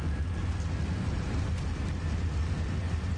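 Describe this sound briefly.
Airbus A380 with Rolls-Royce Trent 900 engines heard from inside the cabin on the takeoff roll: a loud, steady low rumble with a faint whine that rises slowly in pitch throughout.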